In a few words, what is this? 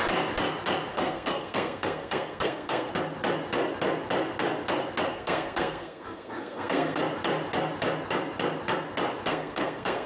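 power hammer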